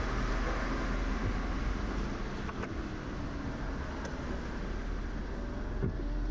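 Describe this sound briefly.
Car engine and tyre noise from inside the cabin as the car drives on a wet road.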